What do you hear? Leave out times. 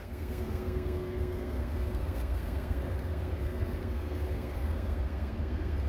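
Steady low hum of running machinery, with scattered light knocks as a plastic jug scoops paint from the tank.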